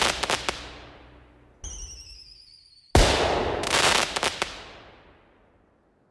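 Two firework bursts about three and a half seconds apart, each a sudden bang followed by crackling that fades away over a couple of seconds.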